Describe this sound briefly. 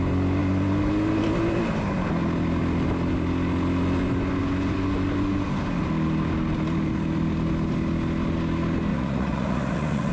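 A 1976 Yamaha RD400's two-stroke twin engine running under way.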